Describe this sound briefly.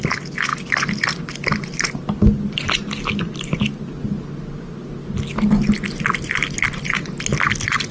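Somali cat lapping milk from a ceramic bowl: quick, even wet tongue-laps in runs, broken by a few short pauses when it lifts its head.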